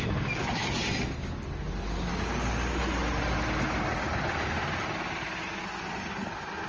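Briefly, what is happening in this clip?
Recycling garbage truck working at the curb: the engine runs under scattered knocks and clatter.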